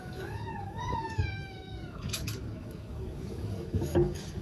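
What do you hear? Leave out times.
Cordless drill driving screws through a metal shelf bracket into a wooden board: sharp clicks and knocks.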